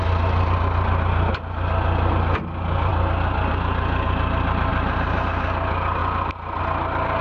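Diesel engine of a Caterpillar 416 backhoe loader idling steadily, with a few brief dips in level.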